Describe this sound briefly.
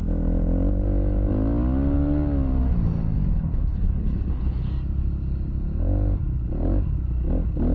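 Motocross dirt bike engine revving up and falling back again and again as the bike accelerates, shifts and slows through the track's turns and jumps, heard from on the bike over a constant low rumble.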